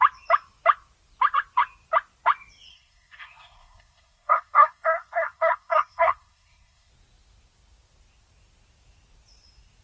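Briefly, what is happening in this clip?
Turkey yelping.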